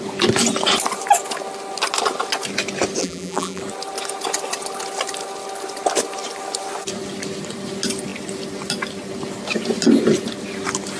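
Toddler chewing and smacking her lips while eating, a scatter of soft wet mouth clicks over a faint steady electrical hum, with a brief louder mouth or voice sound about nine and a half seconds in.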